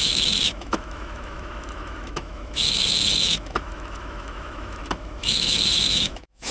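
Lathe threading a brass nut: short bursts of high cutting hiss about every three seconds as the tool makes each pass, with a sharp tick between passes over the steady low hum of the machine.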